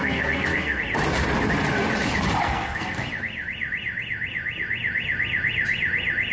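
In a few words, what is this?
car alarm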